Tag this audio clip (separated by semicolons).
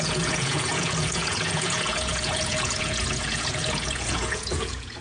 water; bathroom; faucet; running; sink; drain